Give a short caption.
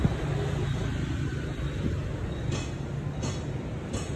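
Street traffic noise.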